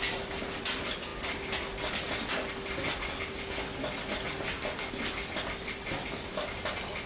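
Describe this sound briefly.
A litter of puppies about 18 days old suckling from their mother dog: many small irregular wet clicks and smacks as they nurse, over a faint steady hum.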